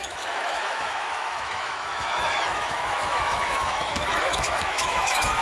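Live game sound in a basketball arena: crowd noise growing louder, with a basketball bouncing on the hardwood court.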